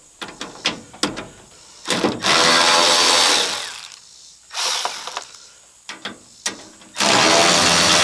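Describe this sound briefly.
A Milwaukee M12 cordless ratchet spinning out the tail-light housing bolts.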